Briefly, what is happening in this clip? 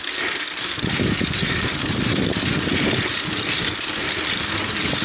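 Bicycle riding on a paved road, heard from a camera mounted on the bike.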